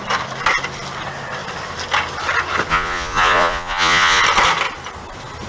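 A stepladder knocking and clattering as it is handled, with a few sharp knocks and a longer, louder rattling clatter about three and a half seconds in. A steady hiss lies underneath throughout.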